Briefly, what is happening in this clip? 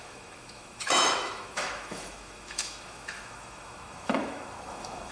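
Metal tools and bolts clanking against engine parts while the belt tensioner is unbolted.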